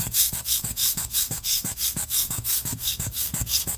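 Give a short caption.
Rubber hand air blower bulb squeezed rapidly over a laptop logic board, giving a quick run of hissing puffs of air.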